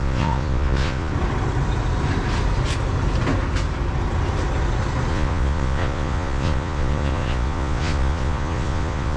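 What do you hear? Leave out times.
Western Star semi truck's diesel engine running steadily at low revs.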